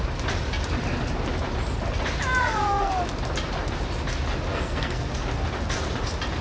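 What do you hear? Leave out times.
A hungry cat meowing for food.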